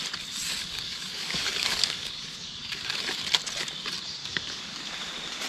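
Irregular crackling and snapping of dry leaves and twigs underfoot as someone walks through forest leaf litter, with a steady high-pitched hiss behind it.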